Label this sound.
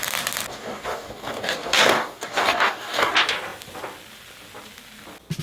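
foil tray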